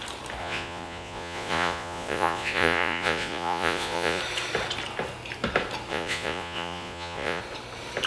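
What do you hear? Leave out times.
Wet, close-up sounds of people eating by hand: chewing and squelching of food, broken by scattered sharp clicks.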